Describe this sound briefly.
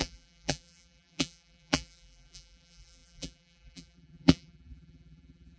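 Machete chopping into wooden stakes.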